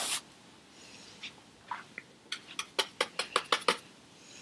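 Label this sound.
paintbrush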